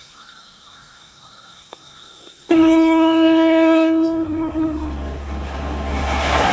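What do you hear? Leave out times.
Insects chirping.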